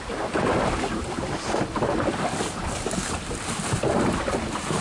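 Wind buffeting the microphone in uneven gusts over the wash of choppy water.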